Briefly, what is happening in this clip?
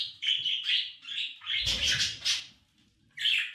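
Pet budgerigars (parakeets) chirping and warbling in quick, busy bursts.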